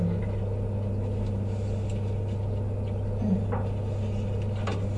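Steady loud hum of machinery inside a saturation diving chamber, with a couple of short knocks, the louder about five seconds in, as a diver climbs through the round connecting hatch.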